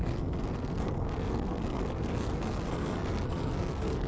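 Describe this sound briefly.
Steady wind rush and road noise on the microphone of a Hero XPulse 200 motorcycle riding at speed.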